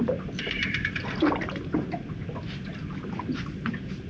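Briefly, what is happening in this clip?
Water lapping and sloshing against a small boat's hull.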